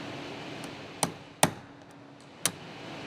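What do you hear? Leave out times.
Hammer tapping a chisel into the corner of a vinyl window frame to work the slide track loose: several sharp, short taps.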